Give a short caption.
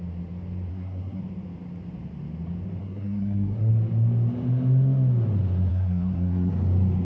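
Road traffic rumbling with a steady low hum underneath.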